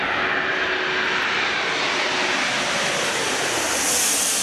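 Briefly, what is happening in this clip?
Four-engine Airbus A340 jet airliner on landing approach passing low overhead.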